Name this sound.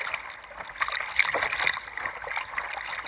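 water splashing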